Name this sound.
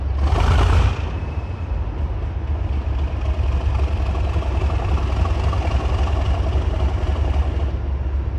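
diesel locomotive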